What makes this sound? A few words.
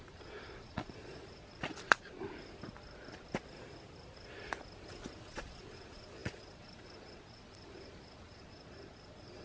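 footsteps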